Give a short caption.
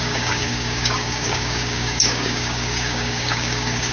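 Aquarium filter running with a steady hum and trickling water, and a few sharp smacks at the surface as young peacock bass strike floating pellets.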